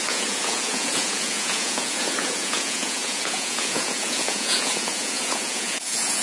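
A steady hiss of water spraying from a hose used to clean the pool, getting louder and brighter about five and a half seconds in, with light footsteps on stone steps a little more than once a second.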